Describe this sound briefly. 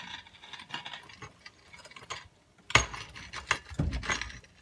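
Metal hardware and tools clinking and rattling.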